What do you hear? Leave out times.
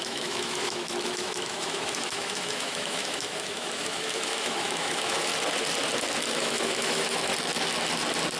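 N gauge model train running on the layout: the small electric motor whirs with a whine that wavers up and down in pitch, over a steady hiss and fine clicking of the wheels on the track.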